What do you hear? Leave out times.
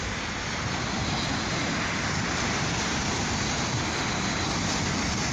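Small sea waves breaking and washing up a sandy beach.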